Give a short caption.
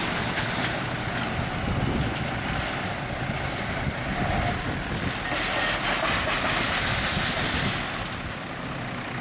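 A pair of diesel sugar-cane locomotives hauling a rake of empty cane bins past, with engines running and bins rattling along the track.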